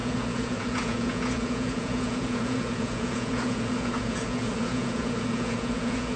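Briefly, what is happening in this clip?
Steady hum of a kitchen range-hood exhaust fan and air conditioner running, with a few faint short scrapes of a spatula stirring in a nonstick pan.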